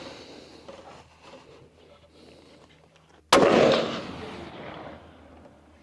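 A single rifle shot from a Howa 1500 Superlite bolt-action hunting rifle, about three and a half seconds in, with an echo that dies away over a second or more.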